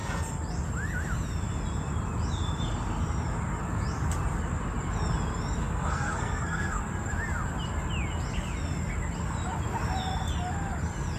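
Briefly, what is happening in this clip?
Outdoor evening ambience: many birds calling with short, repeated chirps and whistles, over a steady high insect whine and a constant low rumble.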